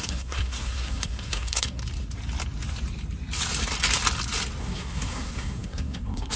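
Paper fast-food sandwich wrapper and bag crinkling and rustling as they are handled, loudest about three and a half seconds in, over a steady low hum.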